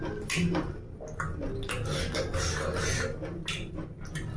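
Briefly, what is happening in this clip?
Close-miked eating sounds of a person chewing: wet mouth clicks and lip smacks at irregular intervals.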